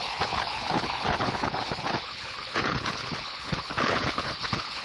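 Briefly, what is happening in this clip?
Tungabhadra Express passenger train running at speed: its wheels clatter and rattle over the rails in a dense, irregular crackle.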